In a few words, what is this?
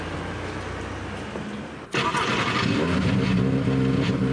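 car engine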